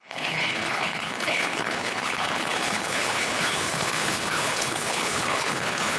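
Backpacking gas canister stove burning with a steady hiss under a titanium mug, with scattered faint ticks; it starts abruptly a moment in.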